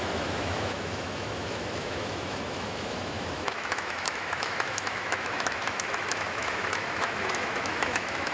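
Steady hubbub of an indoor swimming pool. About three and a half seconds in, scattered hand clapping begins and continues as sparse, irregular claps.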